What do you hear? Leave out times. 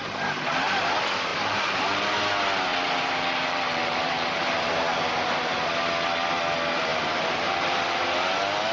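Motor vehicle engine running, its pitch rising and falling as it works.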